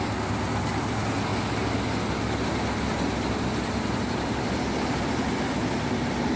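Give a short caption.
NS29 mini combine harvester running under load while cutting and threshing wheat: a steady engine note over the constant clatter of its machinery.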